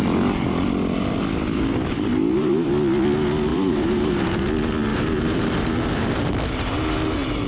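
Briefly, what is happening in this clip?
Yamaha 450 motocross bike's four-stroke single-cylinder engine, heard close from on board, revving up hard and dropping back over and over as the rider opens and closes the throttle around the track.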